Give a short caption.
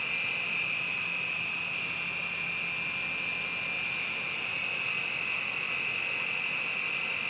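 Brushless outrunner mid-drive motor spinning the scooter's unloaded rear wheel through an HTD toothed belt, fed about 60 volts from a bench supply.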